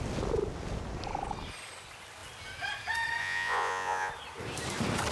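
A rooster crows once, one drawn-out call about two and a half seconds in. Near the end a louder rushing noise comes in.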